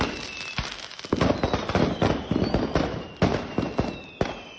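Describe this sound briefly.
A box of mixed firecrackers going off.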